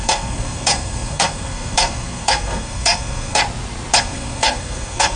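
Wooden pyramid mechanical metronome ticking at a steady tempo, about two ticks a second, ten ticks in all, over a steady background hiss.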